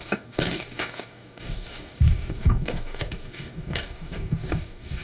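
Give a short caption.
Oracle cards being handled: sharp card flicks and snaps, and cards sliding against each other.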